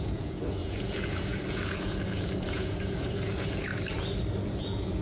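Water trickling and dripping back into a steel bowl as handfuls of wet chopped radish leaves are squeezed out of their salted soaking water, with a few small splashes over a low steady hum.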